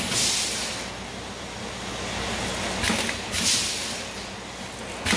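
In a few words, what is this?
packing machine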